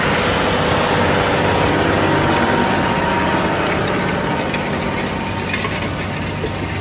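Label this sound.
tractor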